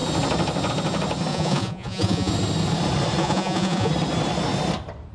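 Cordless drill driving a 7/8-inch step bit through the steel floor of a pickup bed to enlarge a bolt hole. It runs in two goes, with a short pause and a spin-up again about one and a half seconds in, and stops about four and a half seconds in.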